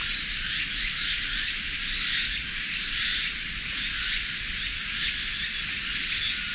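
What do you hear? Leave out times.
A steady chorus of insects, a high buzzing hiss that flickers but never stops, over a faint low rumble.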